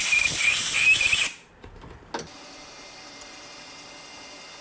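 Compressed-air blow gun hissing loudly with a wavering whistle, blowing metal chips out of tapped holes in a steel bar, until it cuts off suddenly about one and a half seconds in. A single click follows, then only a faint steady hum.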